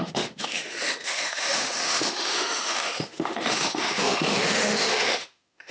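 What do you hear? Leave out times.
Packing tape ripping and cardboard scraping as two taped-together cardboard boxes are pulled apart.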